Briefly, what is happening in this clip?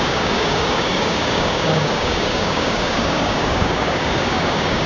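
Waterfall pouring into its plunge pool: a steady, loud rush of falling water.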